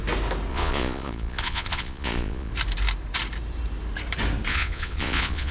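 Irregular metallic clinks and knocks as an engine mount bracket and its bolts are handled and fitted against a truck diesel engine block, over a steady low rumble.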